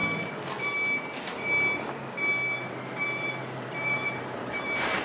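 Truck reversing alarm beeping steadily, a little under one beep a second, as the truck backs up slowly, with a low diesel engine running underneath. A short burst of noise about five seconds in.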